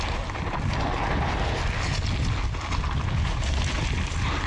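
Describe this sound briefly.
Mountain bike descending loose rocky gravel, heard through an action camera: a steady rush of wind on the microphone with the tyres crunching over stones and the bike rattling.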